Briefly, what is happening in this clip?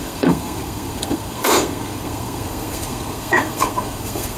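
Metal parts being handled on a compressor's metal top plate.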